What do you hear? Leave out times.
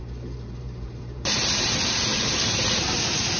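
A low steady hum.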